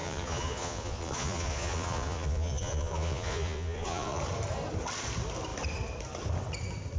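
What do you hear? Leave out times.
Badminton play in a large sports hall: repeated short, sharp racket hits on shuttlecocks and thudding footfalls on the court floor, with voices in the background.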